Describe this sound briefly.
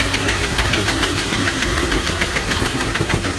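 A small engine running steadily with a fast, even knocking beat, with voices in the background.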